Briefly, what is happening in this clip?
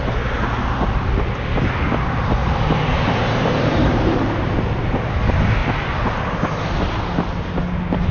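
Road traffic noise.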